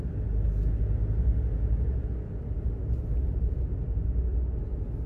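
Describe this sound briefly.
A car driving along a narrow paved road: a steady low rumble of engine and tyres.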